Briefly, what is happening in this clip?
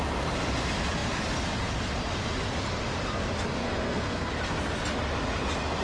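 Freight train cars rolling past close by: a steady, loud rumble of steel wheels on rail.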